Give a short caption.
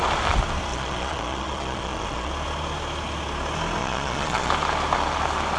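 Tyre and road noise from a 2016 Audi Q7 3.0 TDI's front wheel as it drives, picked up right beside the wheel.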